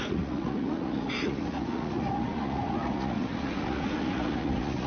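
Hong Kong double-decker electric tram running along its street track, heard from inside the lower deck: a steady rumble of wheels and running gear with a held hum. Two short clacks come about a second apart near the start.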